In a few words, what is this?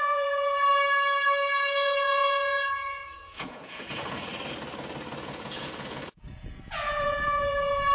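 train horn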